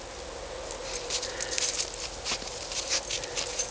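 Footsteps crunching in fresh snow, starting about a second in: clusters of sharp crackles roughly every half second over a faint steady background hiss.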